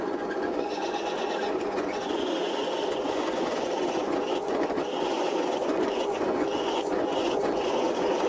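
Drill press motor running steadily while a spade bit bores into green oak, with a higher scraping that comes and goes as the bit cuts. The bit is labouring, more grinding a hole than drilling it.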